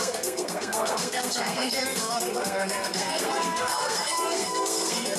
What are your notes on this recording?
partying people at one of the most famous bars/clubs in berlin, the city, the country & me: may 25, 2015